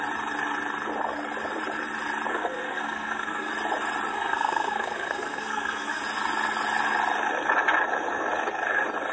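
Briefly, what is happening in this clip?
Air ambulance helicopter's turbine engines and rotor running loud and steady as it lifts off the helipad and climbs away.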